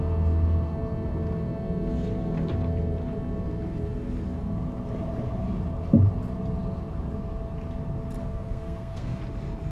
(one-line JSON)
{"title": "Favoriten, Wien, Austria - Kunst Am Bau", "date": "2017-01-23 18:40:00", "latitude": "48.19", "longitude": "16.38", "altitude": "203", "timezone": "GMT+1"}